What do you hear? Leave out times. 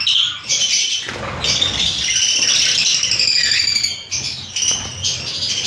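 Many caged lovebirds chirping and chattering.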